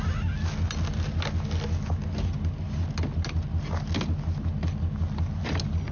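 Light metallic clicks and rattles of an RV entry door and its latch being worked by hand, over a steady, evenly pulsing low mechanical throb.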